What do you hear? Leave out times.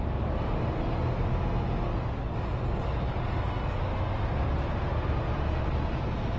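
Semi truck driving at road speed, heard from a camera mounted outside the cab: a loud, steady rush of wind and road noise with a deep rumble underneath.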